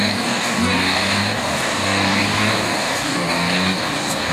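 Trial truck's diesel engine working under heavy load as the truck climbs a steep mud bank, the throttle opened and eased in pulses of just under a second.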